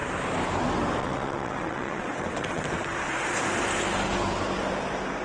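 A car passing close by, tyre and engine noise swelling and fading, loudest about three and a half seconds in.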